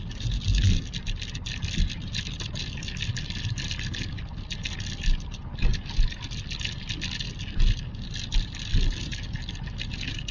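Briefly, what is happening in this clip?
Handling noise from a handheld action camera carried on a walk: irregular low thumps and rapid sharp clicks, some of them loud, over a steady high hiss.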